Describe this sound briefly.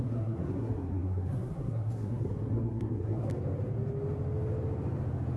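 Nissan Diesel KL-JP252NAN city bus's diesel engine pulling away and accelerating.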